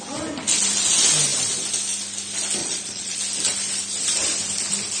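Audience applause: many hands clapping, starting suddenly under a second in and carrying on steadily.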